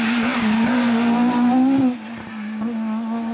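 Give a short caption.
Rally car engines at high revs on a special stage, the note rising and dipping with throttle and gear changes.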